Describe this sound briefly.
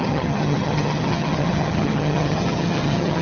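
Freight cars rolling past close by.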